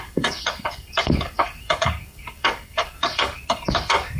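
Quick, irregular metallic clicks and taps, several a second, from hand tools and parts being worked on a Scania truck's gearbox high/low range-change servo as it is opened for repair.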